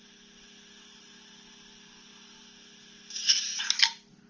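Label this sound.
hum and voice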